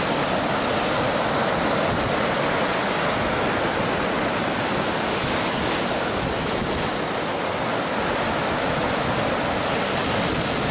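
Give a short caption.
Sea surf breaking on a sandy shore in a steady wash, with wind on the camera's microphone.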